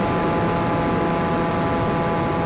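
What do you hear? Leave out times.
Electric motor and propeller of a one-metre FPV flying wing in flight, heard from its onboard camera: a loud, steady whine over rushing air noise.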